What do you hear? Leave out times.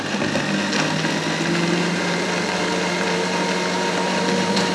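Agaro Nutri personal blender motor running at a steady speed, blending milk, ice cream and peanut chikki pieces into a shake.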